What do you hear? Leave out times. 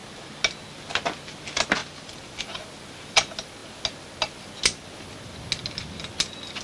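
Metal climbing hardware clinking.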